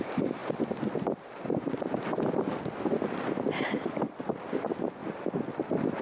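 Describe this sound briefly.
Strong gusty wind buffeting the camera microphone, a rough rumble broken by constant irregular crackles that swell and ease with the gusts.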